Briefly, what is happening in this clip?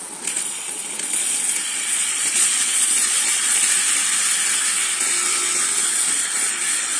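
Small 775 DC motor spinning at high speed with a drill bit on its shaft, boring holes into a white board: a steady, hissy high whine.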